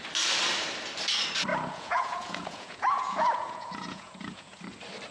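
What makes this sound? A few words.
pig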